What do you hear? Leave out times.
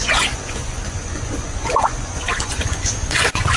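Hands splashing and scooping through shallow muddy water in irregular sloshes and splashes.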